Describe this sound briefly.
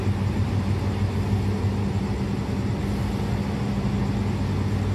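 Diesel locomotive engine idling with a steady deep drone.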